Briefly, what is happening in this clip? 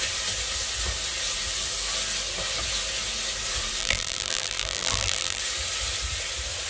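Chopped tomato sizzling in a steel pot of frying onion, garlic and ají paste while it is stirred with a wooden spoon: a steady frying hiss.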